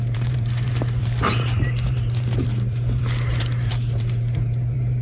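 British shorthair kittens scuffling and pouncing on a fabric blanket: soft rustles and scratchy pattering, with one sharp tap a little under one and a half seconds in, over a steady low hum.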